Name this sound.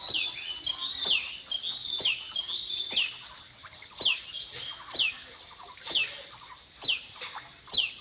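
bird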